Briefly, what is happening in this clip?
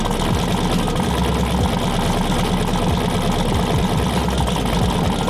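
Drag car's V8 engine running at a steady idle, loud and unchanging.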